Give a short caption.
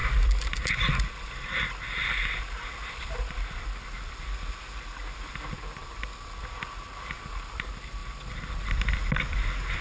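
Skis sliding and scraping over chopped-up snow through downhill turns, the hiss swelling with each turn, over wind buffeting the microphone.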